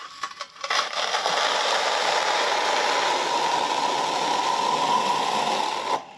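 Steel notched trowel scraping lightweight mortar across the face of an aerated concrete block, combing it into ridges. A few short knocks come first, then one long, even scrape starts about half a second in and stops abruptly near the end.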